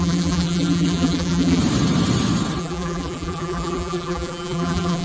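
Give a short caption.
Horizontal hydraulic scrap metal baler running, its hydraulic pump working under changing load as the press pushes out a compacted bale of metal scrap.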